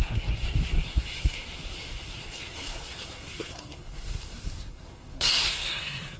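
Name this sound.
wind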